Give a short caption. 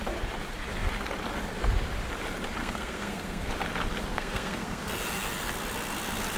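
Mountain bike rolling over a rough trail.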